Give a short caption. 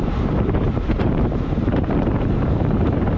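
Steady, loud wind rushing over the microphone of a camera on a road bike descending at about 57 km/h.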